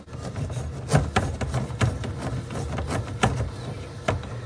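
Hands working at a garbage disposal's metal mounting ring under a kitchen sink: rubbing and handling noise with irregular clicks and knocks, starting about half a second in.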